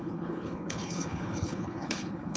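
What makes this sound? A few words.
cutlery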